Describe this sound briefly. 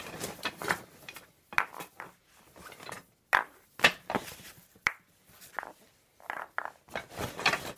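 Rummaging through a croquet bag: the contents rustle, knock and clink against metal in irregular bursts with short pauses.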